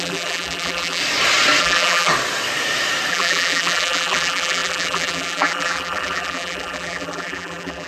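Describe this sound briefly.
Ground beef sizzling in olive oil in a stainless steel pot while a silicone spatula breaks it up and stirs it, with a couple of sharp knocks of the spatula against the pot.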